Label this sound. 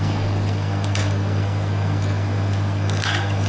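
knife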